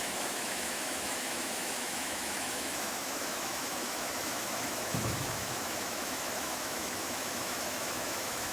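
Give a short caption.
Steady rushing of running water.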